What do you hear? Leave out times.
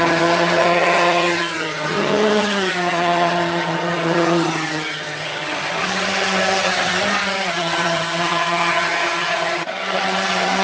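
Racing motorcycle engines at high revs.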